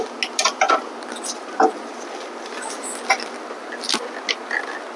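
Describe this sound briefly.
Scattered light knocks and clicks, a handful of them at irregular times, as a finned aluminium motor controller is worked back into place in an electric dirt bike's frame, its wiring connectors tucked in behind it.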